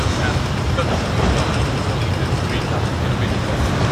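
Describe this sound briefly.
City street ambience: road traffic running steadily by, with voices of people passing on the footpath.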